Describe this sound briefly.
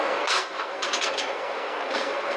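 Metal clinks and clicks as a small lidded pot is set on the steel grate of a two-burner camping gas stove.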